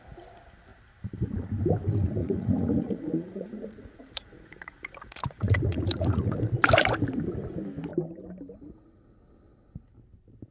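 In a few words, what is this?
water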